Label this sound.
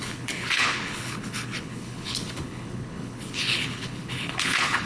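page turning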